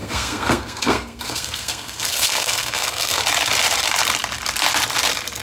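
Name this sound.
rustling packaging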